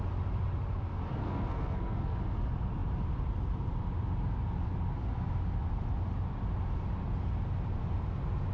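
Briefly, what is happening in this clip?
Cabin sound of a Subaru WRX STI cruising at highway speed: a steady low drone from its turbocharged flat-four through a non-resonated cat-back exhaust, mixed with tyre and road noise.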